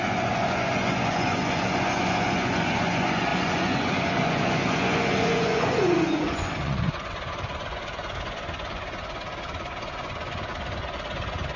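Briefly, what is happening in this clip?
Engine-like running sound of a mini tractor pushing sand with its rear blade, steady throughout.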